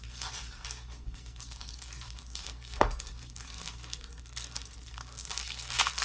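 Plastic crinkling and rustling as trading cards are handled and put into magnetic one-touch card holders. There is a sharp plastic click about two and a half seconds in as a holder snaps or is set down, and a louder spell of crinkling near the end.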